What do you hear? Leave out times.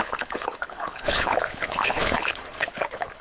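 Doberman pinscher eating raw meat off a plate: irregular wet chewing, smacking and licking.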